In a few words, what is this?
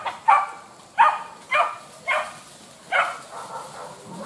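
dog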